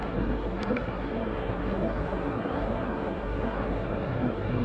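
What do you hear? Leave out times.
Electric InterCity 225 train pulling out slowly, its Mark 4 coaches rolling past: an uneven rumble of wheels on rail with a faint steady whine.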